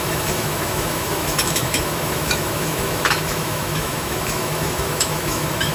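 A spoon clinking lightly and irregularly against a small ceramic bowl while cornstarch slurry is stirred, the strongest clink about halfway through. Under it runs a steady hum and hiss.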